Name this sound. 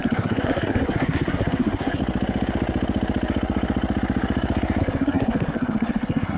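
dirt bike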